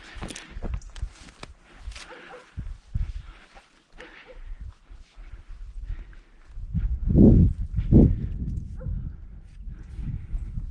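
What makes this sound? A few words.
microphone buffeting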